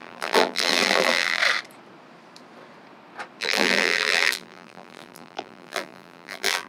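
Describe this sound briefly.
Hand-handling noise in the open electrical compartment of a package air-conditioning unit: scattered clicks and light knocks.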